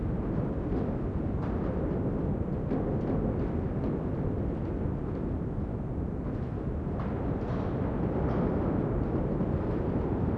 A windy elevator ride with rocks reverberating on the frame as they clatter along the sides.